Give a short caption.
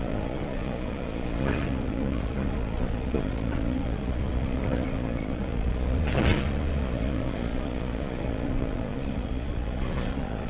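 Hyundai crawler excavator's diesel engine running steadily as it digs, its note swelling and easing with the work.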